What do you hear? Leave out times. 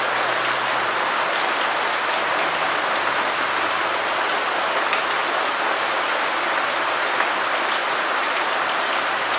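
Steady rain falling on wet ground and surfaces, an even hiss with scattered faint drop ticks.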